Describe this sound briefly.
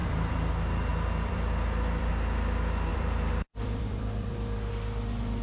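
Engine of a hydraulic boat-transport trailer running steadily under the load of a sailboat.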